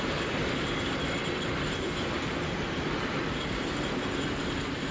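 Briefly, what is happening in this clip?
Vintage passenger carriages of a steam-hauled train rolling slowly past: a steady rumble and rattle of wheels on the rails.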